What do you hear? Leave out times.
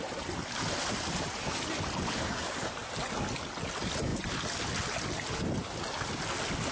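Wind buffeting the microphone over shallow sea water washing and splashing at the surface, a steady rushing noise that rises and falls.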